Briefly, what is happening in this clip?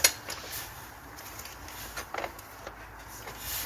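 Scattered, irregular metallic clinks and knocks of tools and parts being handled during car repair work.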